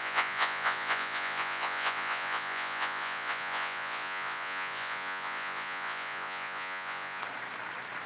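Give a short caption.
A large audience giving a standing ovation.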